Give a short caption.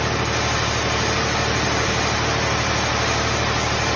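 Hydraulic car shell baler running with a steady, engine-like hum from its power unit as its lids press a scrapped car body.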